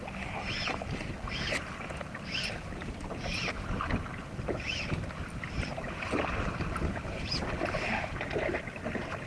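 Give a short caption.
Small waves slapping against the hull of a plastic sit-on-top kayak in a run of short light splashes, with some wind.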